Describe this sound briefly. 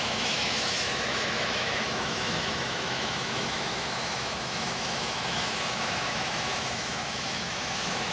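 CNC plasma cutter arc cutting 3 mm aluminium sheet, a loud steady hiss of the arc and cutting air.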